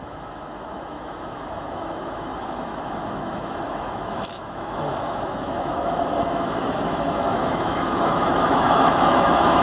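Norfolk Southern diesel freight locomotives approaching and starting to pass close by, their engine and rail noise growing steadily louder. A single sharp click about halfway through.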